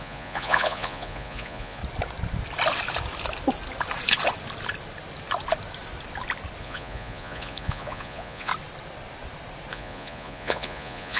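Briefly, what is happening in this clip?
Hands and bare feet moving through shallow muddy water.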